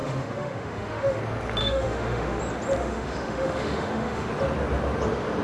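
Outdoor ambience: a steady rumble of distant traffic, with a few faint, high bird chirps about halfway through.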